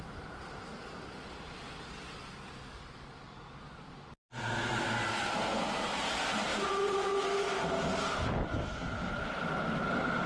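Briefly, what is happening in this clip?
Sendai Subway Tozai Line train moving along the platform: a steady electric whine over the rumble of the running train.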